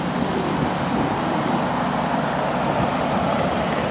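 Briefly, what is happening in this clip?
Heavy-haulage truck carrying a Komatsu mining dump truck chassis approaching on the highway.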